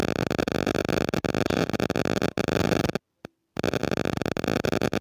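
Loud crackling static with a steady electrical buzz. It cuts out abruptly for about half a second a little after three seconds in, then comes back.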